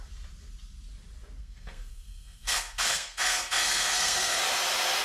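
Compressed-air blow gun hissing in three short blasts, then one steady blast of about two seconds that stops abruptly, blowing out a clogged engine breather pipe to clear the last of the carbon and oil sludge.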